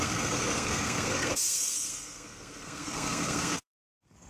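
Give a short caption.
IC CE school bus diesel engine idling loudly.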